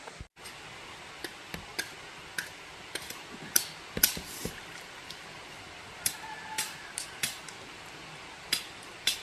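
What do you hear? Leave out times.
Scattered sharp clicks and knocks of hands handling things, over a faint steady hiss.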